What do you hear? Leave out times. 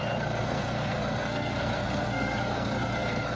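Airport aircraft tow tractor's engine running steadily as it moves a turboprop airliner.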